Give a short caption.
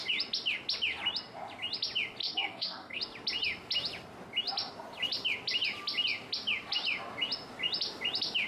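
Common tailorbird singing.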